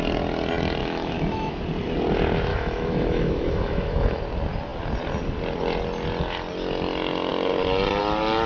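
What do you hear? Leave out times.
DLE 85 twin-cylinder two-stroke gasoline engine of a large radio-control FW-190 model droning in flight, run rich.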